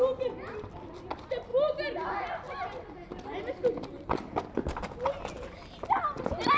København, Denmark - Children playing football
Into a small street corner, some children playing football. They are happy and make a lot of noise !
16 April 2019